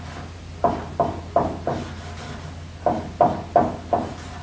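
Dry-erase marker strokes on a whiteboard as short tick marks are drawn around a gauge dial: two runs of four quick strokes, about three a second, over a low steady hum.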